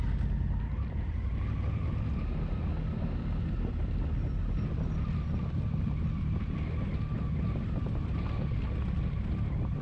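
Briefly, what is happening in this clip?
Big twin-cylinder adventure motorcycle running under way, its engine rumble mixed with steady wind noise on the microphone.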